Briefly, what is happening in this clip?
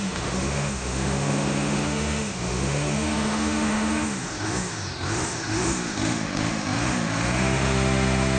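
Gas string trimmer engine running at speed as it cuts grass and edges along a concrete walk.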